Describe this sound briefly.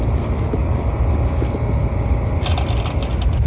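Low wind rumble on the microphone outdoors.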